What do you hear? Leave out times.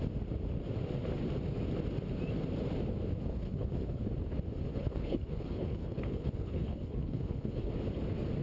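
Wind noise buffeting a helmet-mounted camera's microphone while a mountain bike rolls fast over loose gravel, with tyre crunch and scattered rattles from the bike.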